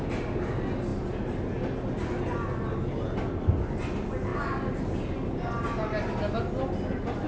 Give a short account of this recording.
the restourant Milky Way is arranged at Vilnius TV tower in 165 meters height. It has a slowly spinning floor, so visitors can observe a panorama of the city. Cracking sounds comes from floor spinning